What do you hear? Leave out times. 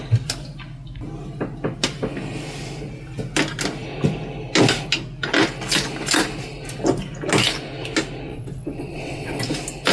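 A spoon stirring and scraping through thick, foamy slime in a plastic tray: irregular runs of wet, sticky clicks and squelches with short pauses between.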